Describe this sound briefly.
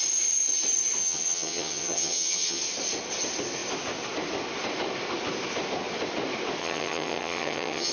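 Meitetsu 2200-series electric train running through the station out of service.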